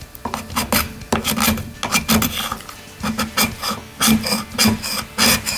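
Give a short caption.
Barrel channel tool scraping wood from the inletting of a wooden rifle stock in repeated short, irregular strokes. It is taking off the surface of the wood at the action's contact points to give the bedding compound a good surface for adhesion.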